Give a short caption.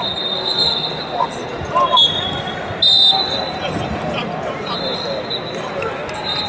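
Busy wrestling-hall ambience: a crowd's distant voices and shouts over a steady din, with short high-pitched tones and sharp squeaks coming and going.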